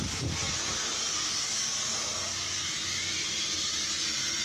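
Steady hissing background noise with a faint low hum underneath, and a brief low buffeting on the microphone in the first half second.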